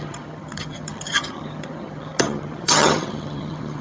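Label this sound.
hammer and punch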